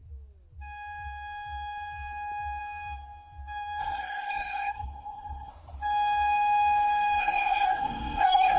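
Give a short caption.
WAP-7 electric locomotive's horn sounding in several long blasts as the train approaches at speed.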